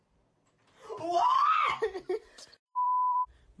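A young man yells loudly, his voice rising in pitch, for about a second and a half, then a short steady beep of one pitch sounds about three seconds in, a censor bleep.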